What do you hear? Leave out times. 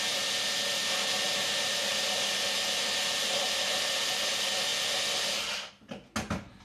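Electric mini chopper running steadily, coarsely chopping garlic cloves with red onion.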